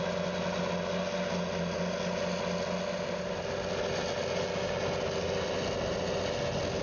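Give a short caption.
John Deere 8530 tractor's six-cylinder diesel running steadily under load while pulling a five-shank subsoiler through the soil.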